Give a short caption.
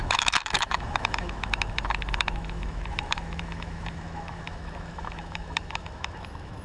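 A bicycle ridden over a rough city street, with rattling clicks and knocks from the bike and its wire front basket over a steady low road and wind rumble.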